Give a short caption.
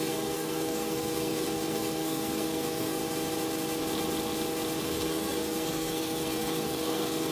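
Robinson R44 helicopter running: a steady hum with several constant tones over an even hiss.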